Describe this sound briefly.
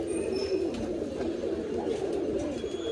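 Domestic high-flyer pigeons cooing, many birds at once with overlapping coos.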